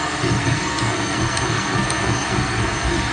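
3D printer running, its motors making a steady, uneven low hum, with a few faint ticks.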